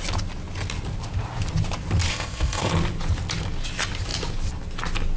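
Paper rustling as budget pages are turned and handled, with a string of irregular light clicks and knocks; the loudest rustles come a little over two and nearly three seconds in.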